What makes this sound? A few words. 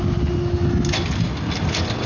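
level crossing barrier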